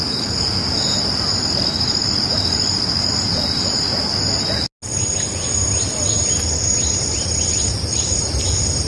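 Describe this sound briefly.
Insects trilling steadily in a continuous high-pitched drone.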